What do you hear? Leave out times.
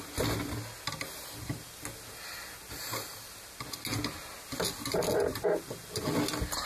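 Irregular light clicks, taps and knocks of small parts and tools being handled on a workbench.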